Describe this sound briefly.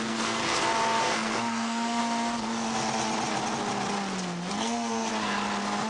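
Honda CRX's B20 VTEC four-cylinder engine at racing revs, heard from inside the cabin. Its pitch climbs steadily and drops sharply several times at the gear changes and braking.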